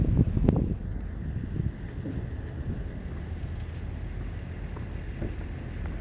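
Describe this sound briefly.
A steady low rumble of wind and road traffic on a body camera's microphone.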